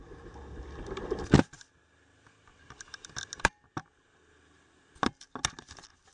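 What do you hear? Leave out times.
Small passenger ferry boat under way: a steady engine and water hum with wind and spray buffeting the microphone, growing into heavy low rumbling gusts.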